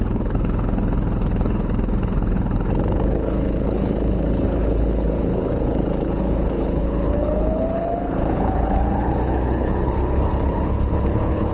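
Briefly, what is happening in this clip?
Go-kart engine idling, heard from on board the kart.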